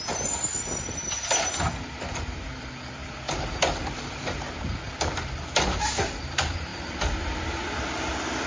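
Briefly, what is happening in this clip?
Front-load garbage truck with a Curotto-Can cart arm working the curb: its diesel engine runs with a steady low rumble, broken by repeated short air-brake hisses and clanks as it stops, moves on and grabs carts.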